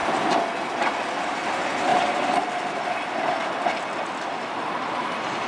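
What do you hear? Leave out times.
Tram running on street track, its wheels squealing on the curves in short stretches at a steady pitch, over the rumble and clatter of the wheels on the rails.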